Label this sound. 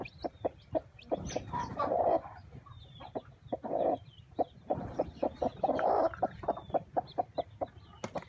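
hen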